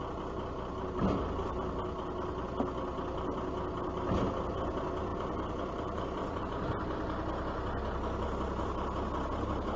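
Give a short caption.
M816 military wrecker's diesel engine running as the truck drives slowly with a concrete slab slung from its boom, growing steadily louder as it comes close.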